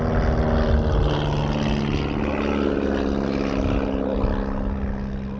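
Piston engine and propeller of a vintage single-engine light monoplane flying past; the engine's pitch drops as it goes by, then the sound fades as it banks away.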